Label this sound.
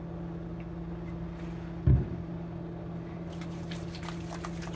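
hand rubbing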